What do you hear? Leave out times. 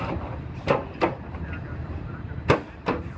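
Loose sheet-metal body panel handled against a car body: irregular light knocks and taps of metal on metal as it is fitted into place.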